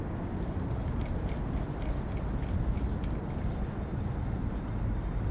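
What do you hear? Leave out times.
Steady low rumbling of wind on a chest-mounted action camera's microphone.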